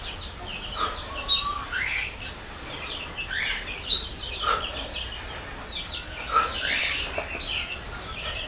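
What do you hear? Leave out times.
Birds chirping.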